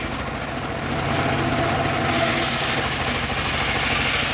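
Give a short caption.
Engine-driven circular saw ripping weru (Albizia) planks lengthwise.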